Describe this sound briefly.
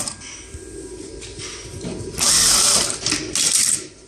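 Zoyer ZY2290-D4 computer-controlled zigzag industrial sewing machine stitching at high speed in short runs.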